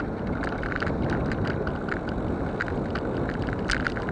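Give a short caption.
Wind rushing over the microphone of a camera moving along a road, with scattered clicks and knocks from bumps.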